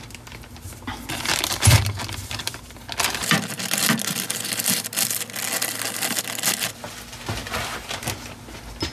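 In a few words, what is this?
plastic bag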